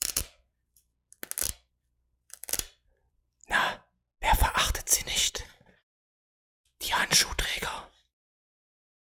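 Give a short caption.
Hook-and-loop (Velcro) wrist strap and leather of a black fingerless weightlifting glove being handled close to the microphone.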